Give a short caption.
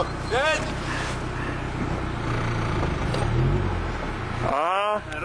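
People shouting and cheering.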